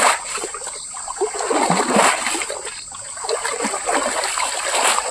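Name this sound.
water splashing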